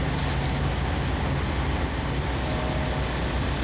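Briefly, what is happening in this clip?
Diesel railcar engines running with a steady low hum as a HOT7000 railcar moves slowly through the depot. A few faint clicks are heard now and then.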